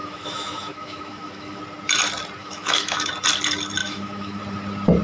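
Liquid squeezed from a soaked sanitary pad splashing into a glass in a few short spurts, followed by a single sharp thump near the end.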